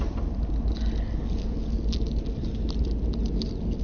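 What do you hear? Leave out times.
Close handling noise of a freshly caught perch being unhooked from a lure: small clicks, scrapes and rustles of the treble hooks and hard plastic bait in the hands, over a low steady rumble.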